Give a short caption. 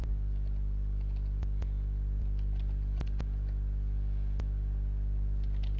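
Computer keyboard typing.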